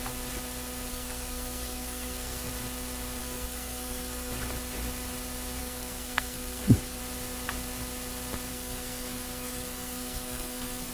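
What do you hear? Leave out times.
Low steady electrical hum with a faint high-pitched whine above it.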